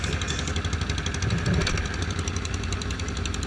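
ATV engine idling with a steady, fast pulsing beat.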